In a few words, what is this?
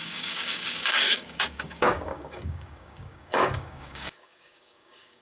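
packaging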